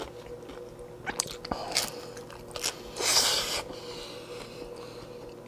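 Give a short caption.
A person chewing and crunching crisp hard corn taco shells, close to a clip-on microphone: irregular crunches and bites scattered through, over a faint steady hum.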